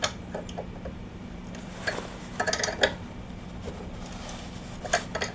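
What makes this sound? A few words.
heat gun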